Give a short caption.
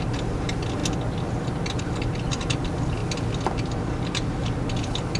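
Scattered light metallic clicks and clinks of tools and engine parts being handled under the hood. The engine itself is not running.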